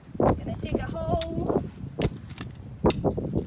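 Hand trowel digging into stony garden soil: a few sharp chinks and scrapes as the blade strikes stones, the loudest about half a second in and about three seconds in, with smaller clicks between.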